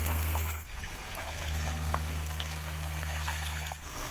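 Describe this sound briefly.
Shallow stream water trickling over stones, with a few brief bird calls.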